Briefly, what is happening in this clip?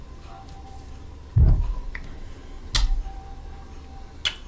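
A bottle set down on a table.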